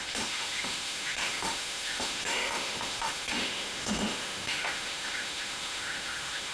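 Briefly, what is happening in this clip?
Chopped tomatoes and green chillies sizzling steadily in oil in a stainless-steel kadhai, while a spatula stirs and taps against the steel pan. The taps come in clusters, the louder ones ringing briefly, with a stretch of only sizzling in between.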